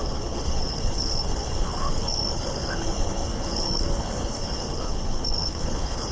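Crickets chirping in a steady, even rhythm over a low rumbling background noise.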